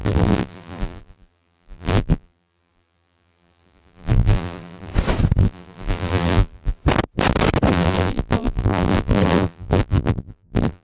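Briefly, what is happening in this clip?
Harsh crackling noise in irregular bursts that cut off abruptly to dead silence between them: a broken-up, distorted microphone signal in which no clear speech comes through.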